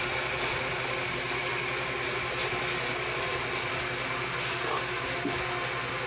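A steady mechanical hum with hiss, with a few faint clicks.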